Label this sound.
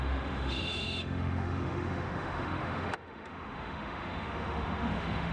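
train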